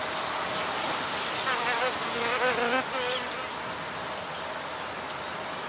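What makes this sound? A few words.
bee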